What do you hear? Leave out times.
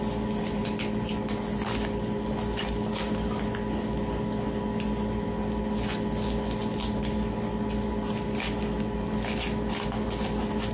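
Clear plastic freeze-pop sleeve crinkling in the hands while the ice is sucked and bitten, in scattered small clicks and crackles over a steady low hum.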